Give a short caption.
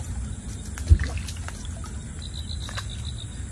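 Outdoor ambience: an insect chirping in fast pulses, over a low steady rumble.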